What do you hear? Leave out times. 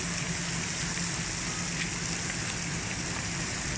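Water from a DIFFUL solar aeration pump's fountain spray splashes steadily back onto the pond surface, in an even, rain-like patter.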